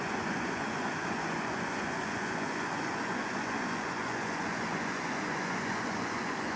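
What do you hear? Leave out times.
Shallow, low river water running over a stony gravel bed: a steady, even rush of water.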